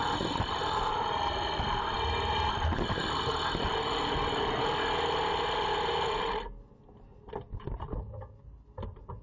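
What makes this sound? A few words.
motorcycle engine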